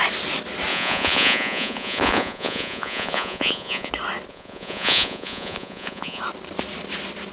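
Whispering, faint and broken, with scattered sharp clicks; the two loudest clicks come about three seconds apart, near the middle.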